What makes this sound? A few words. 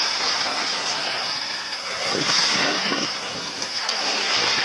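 wind and waves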